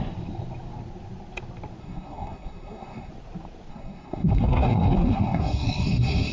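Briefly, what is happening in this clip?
A scuba diver breathing through a regulator underwater, slow and regular.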